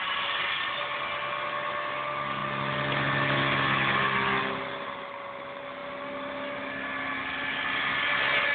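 Align T-Rex 250 electric RC helicopter in flight: the steady whine of its motor and rotor buzz. It grows louder, fades about halfway through, then swells again near the end as the helicopter moves away and comes back.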